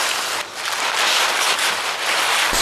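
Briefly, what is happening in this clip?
A camping tarp rustling and flapping in swells as it is hung over branches and caught by the wind.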